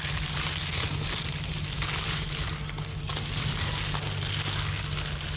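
Plastic-bagged foil balloons being handled, crinkling and rustling with small scattered clicks, over a steady low hum.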